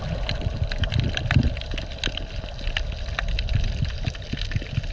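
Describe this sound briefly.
Underwater sound picked up by a diver's camera: water moving and gurgling against the housing, with many scattered sharp clicks and crackles throughout.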